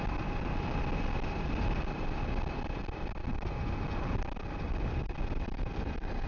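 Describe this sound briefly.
Heavy wind rumble on the microphone of an e-bike at speed, with a steady high whine from its stock Tuttio hub motor, driven by a Far Driver controller at about double its rated continuous power.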